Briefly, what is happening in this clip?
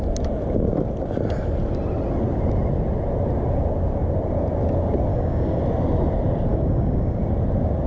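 Steady wind rumble buffeting the camera microphone.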